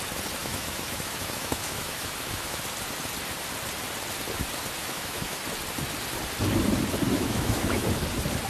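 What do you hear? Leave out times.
Thunderstorm: insects chirp in a quick regular rhythm over a low rumble.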